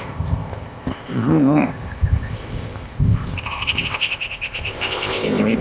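Two puppies play-fighting, growling at each other in short bouts, one about one and a half seconds in and another near the end. A fast, high-pitched trill runs in the background during the second half.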